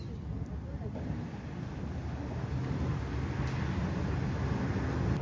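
Steady low rumble of a high-speed train running, heard from inside the passenger carriage, growing a little louder through the second half.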